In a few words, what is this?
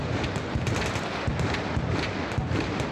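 machine gun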